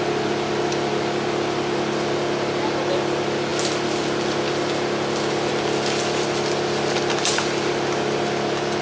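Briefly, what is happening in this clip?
A steady engine drone with a few faint clicks.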